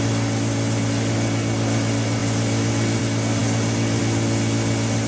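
Steady low hum with an even faint hiss, unchanging throughout: kitchen room tone, with no distinct event.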